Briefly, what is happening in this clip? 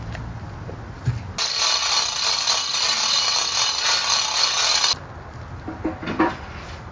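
Metalworking on steel.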